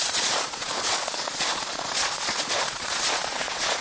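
Footsteps crunching in fresh snow at a walking pace, a string of irregular soft crunches.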